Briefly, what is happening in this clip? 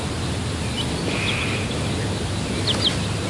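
Young chickens peeping softly.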